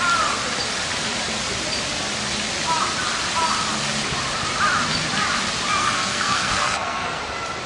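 Outdoor ambience: a steady hiss with scattered short bird calls.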